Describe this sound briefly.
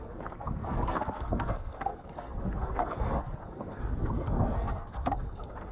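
Water splashing and rushing against the hull of a one-person outrigger canoe as it is paddled at sea. The paddle blade dips and pulls through the water, and the sound swells and dips with the strokes.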